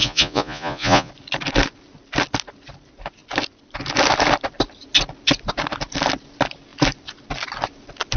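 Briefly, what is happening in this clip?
Dried persimmon slices crackling and rustling as fingers sift and lift them in a plastic mesh basket: scattered dry crinkles and clicks.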